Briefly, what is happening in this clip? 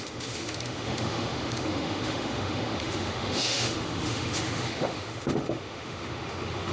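Close rubbing and rustling of hands working among the wiring and component leads of a tube amp chassis, coming in several bursts.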